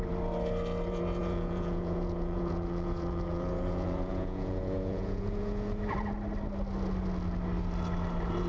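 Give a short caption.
Porsche 930 Turbo's turbocharged air-cooled flat-six heard from inside the cabin, pulling hard on track.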